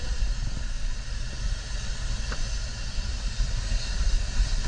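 An engine on a diving boat running steadily, with a loud low rumble that flutters unevenly and a steady hiss above it.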